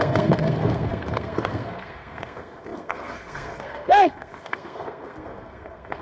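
Ice hockey play: sticks clacking and skates scraping on the ice at a faceoff, with arena noise, then a single short, loud shout about four seconds in.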